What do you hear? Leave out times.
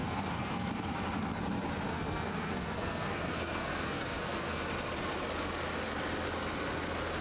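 Steady, loud cabin drone of a DHC-6 Twin Otter's two PT6A turboprop engines and propellers, heard from inside the cabin while the aircraft descends on approach.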